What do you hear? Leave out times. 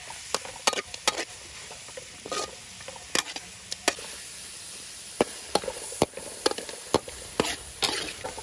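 Snake pieces and herbs sizzling in oil in a large aluminium wok, with a metal spatula scraping and clanking rapidly against the wok.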